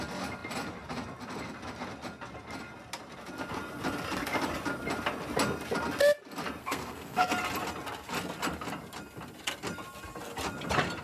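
Steam road roller running and moving, with a continuous mechanical clatter of clanks and rattles from its engine, gearing and chain steering. A sharp knock comes about six seconds in.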